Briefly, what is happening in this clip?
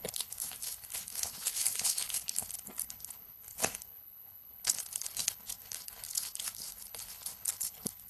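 Clear plastic packaging crinkling and rustling in bursts as it is handled and pulled open.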